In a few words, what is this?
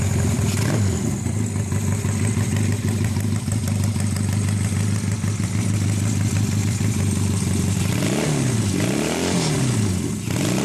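motorcycle engine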